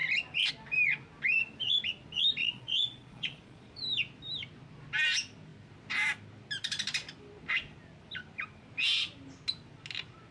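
Caged drongo (srigunting) singing a varied string of short whistled notes, slurring up and down, broken by several harsh, rasping calls, one of them a fast buzzy rattle about six and a half seconds in.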